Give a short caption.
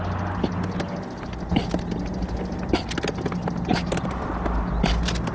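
Hand screwdriver tightening the screws of a soft-top frame's side rail.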